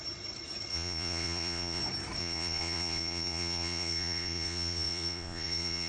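Wire whisk beating flour into egg and milk batter in a ceramic mixing bowl: a quick, steady run of strokes that starts about half a second in.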